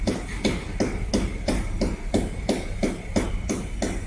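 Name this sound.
printer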